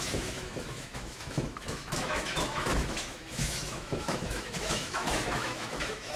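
Boxers sparring in a ring: irregular knocks and thuds of gloves landing and footwork, over gym background noise.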